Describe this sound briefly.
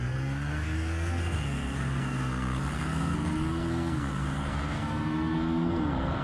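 Stock Yamaha Exciter 150 motorcycle engine launching hard from a standstill and accelerating.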